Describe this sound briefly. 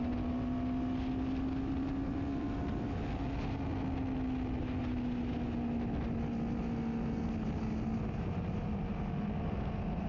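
Honda CB500's parallel-twin engine running hard around a race circuit, with wind rushing over the microphone.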